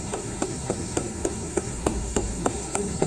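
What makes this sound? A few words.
hammer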